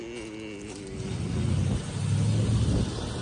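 A car passing on the street: a low rumble that builds about a second in and drops away shortly before the end.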